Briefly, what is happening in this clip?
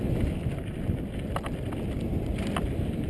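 Mountain bike riding a rocky dirt trail, heard from a handlebar-mounted camera: wind and tyre noise rushing over the microphone, with frequent sharp clicks and rattles from stones and the bike.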